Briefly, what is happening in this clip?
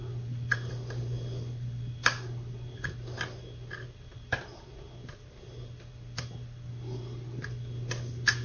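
Sparse, irregular small metallic clicks and ticks of a lock pick probing the pin stack of a 38 mm Ace brass padlock held under a tension wrench, where the pins are bound tightly.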